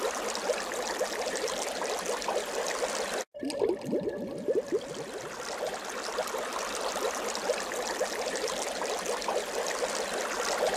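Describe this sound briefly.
Shallow woodland stream trickling and babbling steadily over its bed.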